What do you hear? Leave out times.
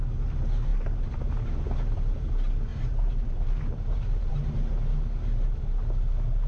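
Heavy wind buffeting and a low rumble from a camera mounted on the outside of a 4x4 driving along a muddy lane, with scattered small knocks throughout.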